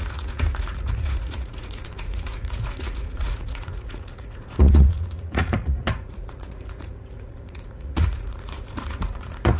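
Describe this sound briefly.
Clear plastic packaging crinkling and a cardboard box rustling as a reed diffuser is unpacked, with scattered sharp clicks and a few louder knocks from handling the box.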